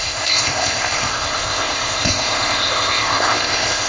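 Metal spatula stirring a thick chicken and jackfruit curry in a stainless steel pan over a steady low sizzle, with two sharp clanks of the spatula against the pan, about half a second in and again about two seconds in.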